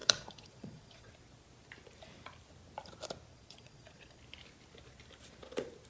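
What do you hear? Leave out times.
Great Dane puppy chewing and crunching a raw carrot: faint, irregular crunches and clicks.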